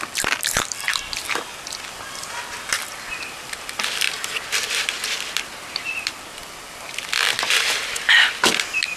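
Pop Rocks popping candy chewed and crunched in the mouth, with scattered sharp clicks and crackles, along with sips of Diet Coke through a straw.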